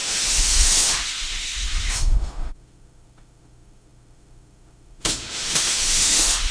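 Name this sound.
toy car track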